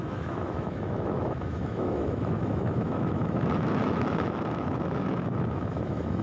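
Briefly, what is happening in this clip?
Wind rushing over the microphone of a moving vehicle.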